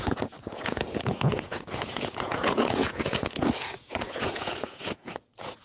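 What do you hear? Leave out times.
Handling noise from a phone held close to its microphone.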